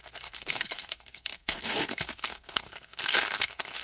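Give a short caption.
Foil wrapper of a Bowman baseball card pack being torn open and peeled apart by hand.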